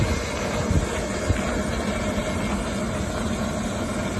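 Mitsubishi Fuso Super Great dump truck's 8DC11 V8 diesel running steadily, with a few short knocks in the first second and a half.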